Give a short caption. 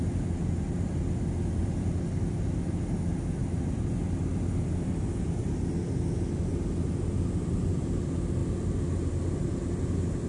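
Steady drone of an airliner's engines heard inside the cabin in flight: a constant low hum of several steady tones over airflow noise, unchanging throughout.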